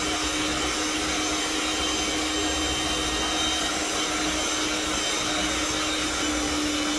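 Electric hand mixer running steadily at medium speed, its beaters whisking an egg into creamed butter and sugar. The motor winds down and stops near the end.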